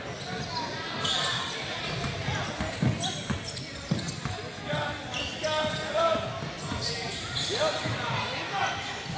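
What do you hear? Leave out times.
Basketball game sounds in a large gym: the ball bouncing on the hardwood court, sneakers squeaking in short high bursts, and players and spectators calling out, echoing in the hall.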